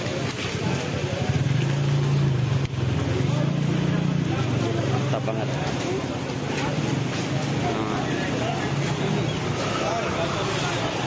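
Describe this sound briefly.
Busy street bustle.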